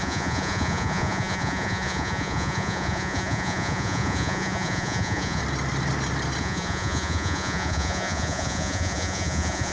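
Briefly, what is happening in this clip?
New Holland TR96 combine's diesel engine running steadily at a low, even speed, a constant low hum with no change in pitch.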